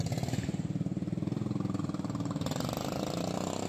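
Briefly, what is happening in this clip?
Riding lawn mower's V-twin engine running hard and revving up and down as the mower is driven.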